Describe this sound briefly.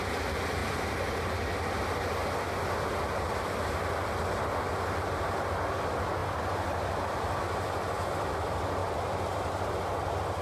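Claas Lexion 760 TerraTrac combine harvester running steadily while harvesting maize with a corn header: a continuous mechanical drone.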